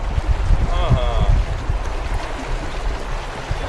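Shallow stream flowing, with a low gusty rumble of wind on the microphone. A short voice sound comes about a second in.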